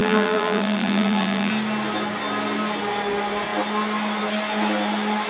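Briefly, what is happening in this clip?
Corded random orbital sander running steadily with a constant motor whine and pad hiss as it sands small wooden game boards.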